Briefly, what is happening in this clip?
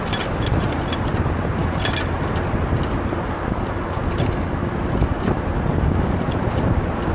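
An e-bike riding on city streets: a steady low rumble of wind and road noise, with frequent short metallic rattling clicks as the bike jolts over the pavement.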